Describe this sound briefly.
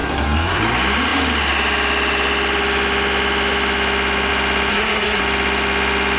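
Off-road competition 4x4's engine revving under load as the truck climbs the bank.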